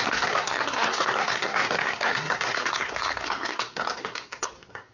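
Audience applauding, many hands clapping together, dying away about a second before the end.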